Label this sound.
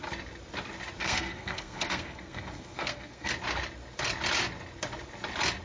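box grater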